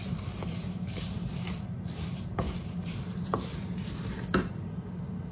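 Wooden spatula stirring raw glutinous rice and kaffir lime leaves as they dry-toast in a pan: the grains scrape and rustle, with a sharp tap of the spatula on the pan about once a second. A steady low hum runs underneath, and the sound cuts out briefly near the end.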